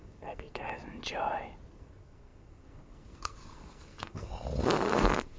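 A brief whisper about half a second in, a couple of small clicks, then a single bite into a whole red apple about four and a half seconds in, the loudest sound.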